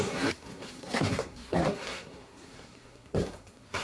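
Cardboard boxes being lifted out of a large shipping box and set down on a wooden table: rustling and scraping of cardboard with a few knocks, the sharpest a little over three seconds in.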